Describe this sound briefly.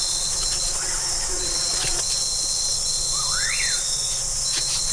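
Tropical forest insect chorus.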